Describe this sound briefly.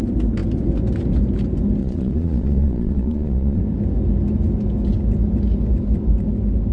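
Airbus A320neo on its takeoff roll, heard from inside the cabin over the wing: the turbofan engines at takeoff thrust and the wheels rumbling along the runway, making a steady, loud, low rumble.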